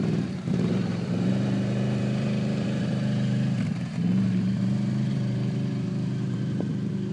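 Can-Am Outlander Max 800R ATV's V-twin engine, fitted with an HMF aftermarket exhaust, running at low speed as the quad pulls away and rolls slowly on gravel. The engine note dips briefly and comes back up twice, just under half a second in and about three and a half seconds in.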